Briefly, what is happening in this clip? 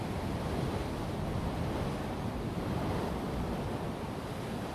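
Ocean waves breaking on a rocky volcanic shore with small blowholes, a continuous rushing wash of surf.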